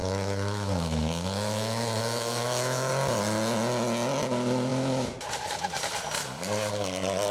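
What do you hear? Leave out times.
Peugeot 208 rally cars at full throttle through a tarmac hairpin.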